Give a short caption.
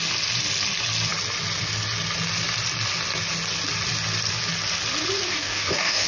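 Sliced onions sizzling in hot oil with whole spices in a pressure-cooker pot.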